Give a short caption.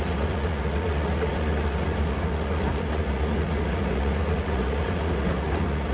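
Miniature railway locomotive's engine running steadily, heard from the cab on the move, a constant low hum without breaks.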